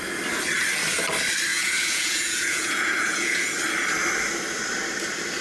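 Steam iron hissing as it presses a folded fabric strap, with one sharp click about a second in.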